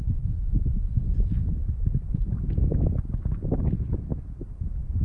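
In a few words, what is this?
wind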